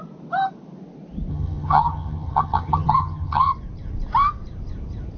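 A series of short chicken-like 'bok' clucking calls, two near the start and then a quick run of about six. A low rumble joins underneath just after a second in.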